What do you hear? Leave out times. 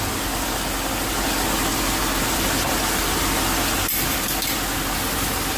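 Potato sticks frying in hot oil in a frying pan: a steady sizzle. A few knocks and clinks of dishes.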